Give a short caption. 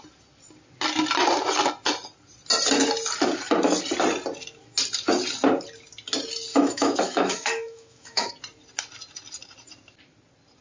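Metal slotted ladle scraping and clinking against a steel kadai while ribbon pakoda are stirred and lifted from the frying oil.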